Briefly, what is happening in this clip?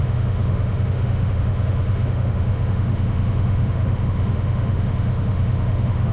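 Semi-truck's diesel engine idling steadily, a constant low hum.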